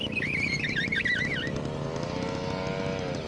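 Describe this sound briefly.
Radio-controlled scale warbird model's engine running in flight and on a landing approach, its pitch rising and falling with throttle and passes.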